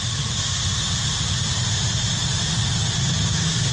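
Steady outdoor forest ambience: a constant high hiss over a low, steady rumble, with no distinct calls or knocks.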